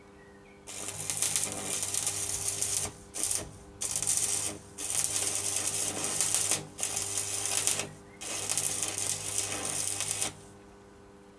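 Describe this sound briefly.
Electric arc welding: the arc crackles and sputters in several short bursts, tack welds.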